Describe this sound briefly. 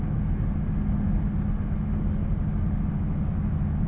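Hokkaido Shinkansen train at speed, heard from inside the passenger cabin: a steady low rumble and rush of running noise.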